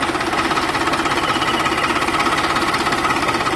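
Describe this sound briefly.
Sonalika DI 35 tractor's diesel engine running steadily under heavy load, hauling a fully loaded sand trailer up a bank hard enough to lift its front wheels.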